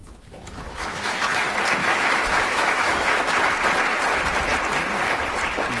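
Audience applauding. The clapping builds over the first second, holds steady, and begins to die away near the end.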